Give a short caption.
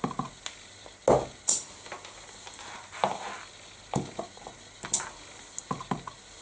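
A clear acrylic stamp block pressed onto paper, lifted and set down on the craft desk: scattered light taps and clicks at irregular intervals.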